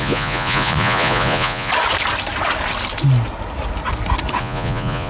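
A dog panting, with scuffing and rustling as it moves about and two brief low sounds, about one second and three seconds in.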